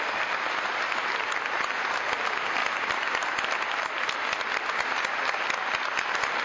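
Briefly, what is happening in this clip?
Large crowd applauding: dense, overlapping hand claps that hold steady throughout.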